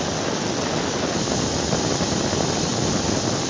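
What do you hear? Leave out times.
Airbus A320neo turbofan engines running at taxi power.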